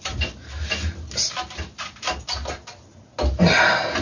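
Small clicks and knocks as an alloy brake lever clamp is worked along a bicycle handlebar against the rubber grip. Near the end comes a longer rubbing scrape as the grip is forced along and off the bar.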